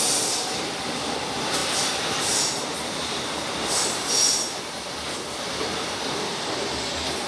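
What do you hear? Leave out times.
São Paulo Metro Line 1 train pulling out of the station and passing close by.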